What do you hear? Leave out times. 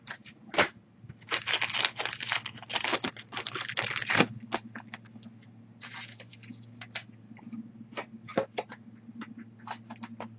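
Foil wrapper of a football trading-card pack being torn open and crinkled, with scattered clicks and scrapes of cards being handled.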